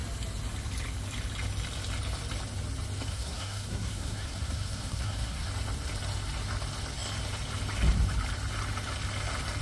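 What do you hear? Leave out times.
Indoor water feature, a waterfall and stream, running steadily under a low hum.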